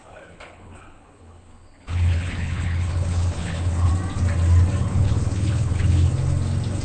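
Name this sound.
water tap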